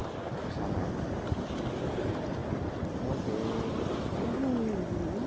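Wind buffeting the microphone over ocean surf washing onto the beach, a steady rushing noise. A faint wavering tone comes in about two-thirds of the way through.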